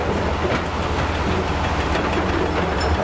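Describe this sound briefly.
Shantui crawler bulldozer's diesel engine running steadily under load, with irregular clanking and rattling from its steel tracks and blade.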